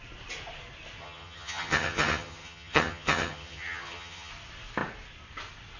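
Knife blade knocking and clinking against a plate while garlic cloves are peeled and cut, in a few sharp taps with the loudest about two and three seconds in.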